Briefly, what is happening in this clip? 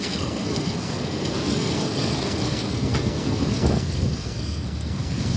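KiwiRail coal train passing close by.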